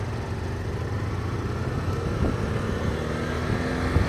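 Motorcycle engines running at road speed, a steady low engine hum with wind and road noise, growing a little louder toward the end.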